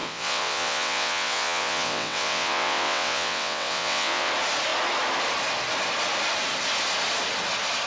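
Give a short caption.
High-pressure water jet of a hydrodemolition robot blasting concrete off a reinforced wall.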